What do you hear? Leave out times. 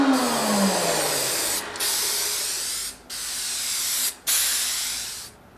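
DeWalt DW735X thickness planer spinning down after a pass.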